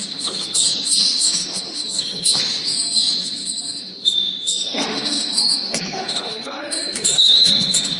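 Basketball shoes squeaking on the court floor: many short, high squeaks coming irregularly, the loudest about seven seconds in, mixed with a few sharp thuds of the ball bouncing.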